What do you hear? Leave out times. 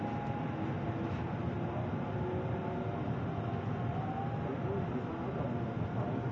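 Inside an electric commuter train pulling away from a station: a steady rumble of wheels on rails, with a motor whine that rises slowly in pitch as the train gathers speed.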